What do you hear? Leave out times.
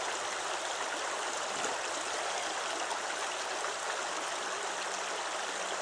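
Shallow river running over a rocky bed: a steady rush of flowing water.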